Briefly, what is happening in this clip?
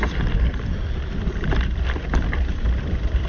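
Mountain bike ridden over a dirt singletrack: tyres rolling on the trail with frequent rattles and knocks over bumps.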